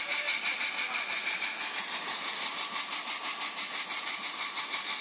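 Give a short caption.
A motor running steadily with a fast, even pulsing beat.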